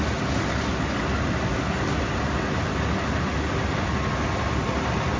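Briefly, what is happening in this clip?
Textile recycling machinery running steadily in a workshop.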